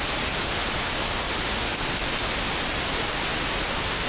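Steady hiss of the recording's noise floor from an open microphone, with a faint tick or two about two seconds in.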